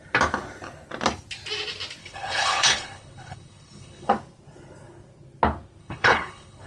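Black enamelled steel oven tray and a glass mixing bowl handled on a marble countertop: about half a dozen sharp knocks and clatters, the loudest about three seconds in.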